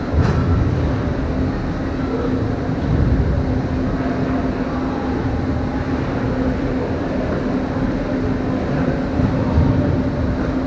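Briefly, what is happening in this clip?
Ice arena ambience.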